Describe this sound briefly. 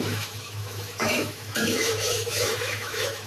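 Metal spatula scraping and knocking against a metal karahi while stirring hilsa fish heads frying in masala, with a frying sizzle underneath.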